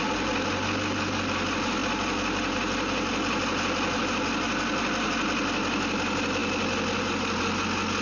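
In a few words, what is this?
diesel engine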